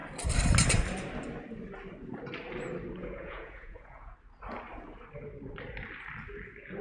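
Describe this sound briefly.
Indistinct voices in a large hall, broken by a few sharp metallic clacks of pétanque boules knocking together as they are gathered up.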